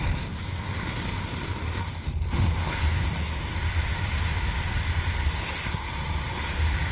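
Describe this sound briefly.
Wind buffeting a helmet camera's microphone during flight under an open parachute canopy: a steady low rumble.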